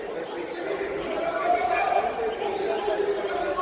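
Background chatter of many voices talking and calling out at once in a large indoor hall.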